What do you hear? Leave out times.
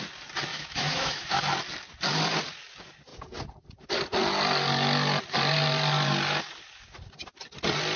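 Electric jigsaw cutting through a wooden board, its motor and blade running in short runs that start and stop abruptly, with brief silent gaps between.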